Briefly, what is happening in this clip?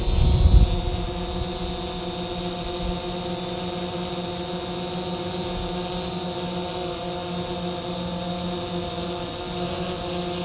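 DJI Phantom 4 quadcopter hovering, its propellers giving a steady whine.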